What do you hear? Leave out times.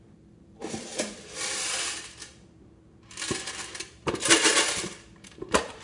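Soft squelching and plastic crinkling as blue slime is squeezed out of a ridged plastic bottle into a glass tray.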